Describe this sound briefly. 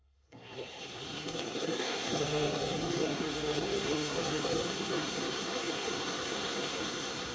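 A few light clicks.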